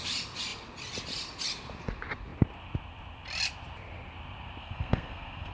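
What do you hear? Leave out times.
Parrots squawking.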